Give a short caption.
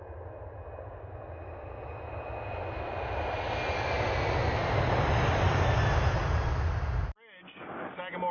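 Jeep driving on a highway, heard from inside the cab.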